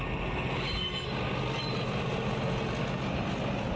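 Diesel locomotive running steadily on the track, its engine noise even throughout.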